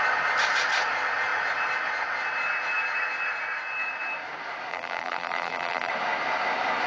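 Model railroad train running on the layout track: a steady rolling noise with a thin high whine. It fades about halfway through and builds again near the end as the next model freight approaches.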